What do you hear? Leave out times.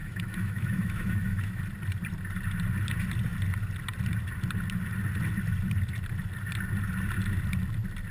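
Stand-up paddleboard gliding over choppy lake water: a steady wash of water against the board's hull mixed with wind on the microphone.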